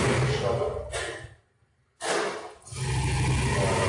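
A man talking, with a brief break of near silence just before the middle, where the recording cuts.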